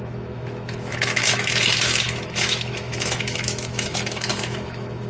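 Plastic bag of shredded taco-blend cheese crinkling as it is handled, a dense run of crackles lasting about four seconds.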